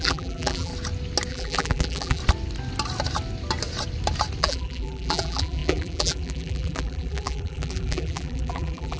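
A metal spoon scraping and clinking against a stainless-steel plate and bowl, with short metallic pings, as a thick white paste is scraped off the plate and stirred in the bowl. The clinks are dense for the first six seconds or so, then thin out to quieter stirring.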